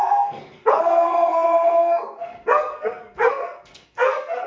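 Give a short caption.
Dog howling in two long, wavering calls.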